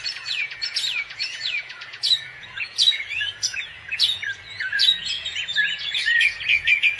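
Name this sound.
birds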